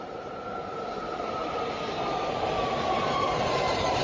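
A BART Fleet of the Future train pulls into an underground station platform. Its running noise grows steadily louder as it nears, under a whine that slowly falls in pitch.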